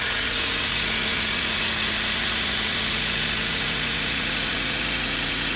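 Hilti brushless cordless impact driver hammering steadily under load as it drives a long TimberLOK timber screw into a wooden log.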